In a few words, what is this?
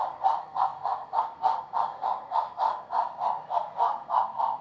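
model train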